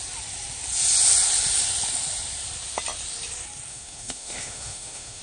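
Hot oil and frying spices in a kadai sizzling hard as a bowl of liquid is poured in; the hiss surges about a second in, then slowly dies down as the liquid bubbles. A few light clicks sound partway through.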